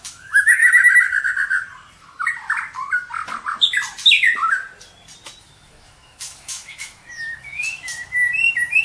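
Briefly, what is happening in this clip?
White-rumped shama (murai batu) singing a varied run of phrases: fast trills, sliding notes and quick strings of repeated notes, broken by a few short pauses.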